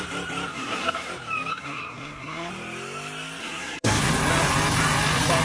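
V8-powered G-body car doing a burnout in circles, its tyres squealing while the engine revs rise and fall. About three and a half seconds in, a cut to a much louder, closer engine note that wavers up and down.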